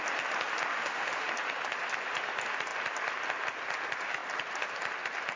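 A congregation applauding, many hands clapping at once in a dense, steady patter.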